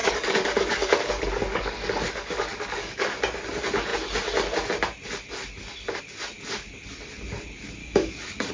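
Shaving brush working lather onto the face: a run of quick, faint scrubbing strokes, sparser in the second half.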